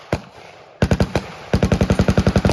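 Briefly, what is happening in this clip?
Gunfire from several guns on a busy range.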